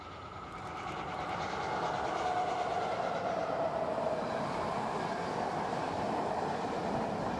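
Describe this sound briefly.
EU07 electric locomotive and intercity passenger coaches passing.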